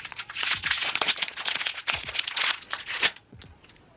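Crinkly plastic wrapper of a small sealed packet being crumpled and torn open by hand, crinkling for about three seconds and ending with a louder crack, then dying away.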